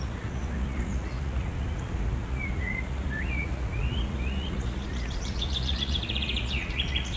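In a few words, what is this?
songbird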